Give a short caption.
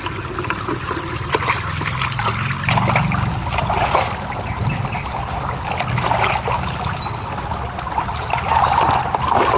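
Water splashing and trickling as it is poured from a bucket over a motorcycle and runs off into a shallow stream, with feet sloshing through the water.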